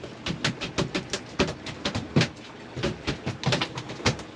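A rapid, irregular series of sharp knocks and thumps on a boat, several a second.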